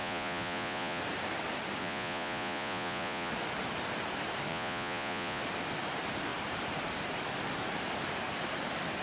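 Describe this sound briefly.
River water rushing over granite ledges and a small falls at a rocky shoal, a loud, steady, even rush.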